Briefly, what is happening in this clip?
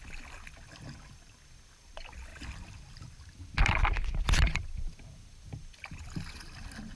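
Kayak paddling: soft paddle strokes and water sloshing, with hard knocks on the kayak.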